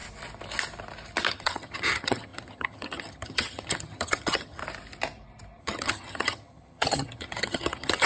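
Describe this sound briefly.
Plastic blister packaging of a screen-cleaning kit being handled and torn open.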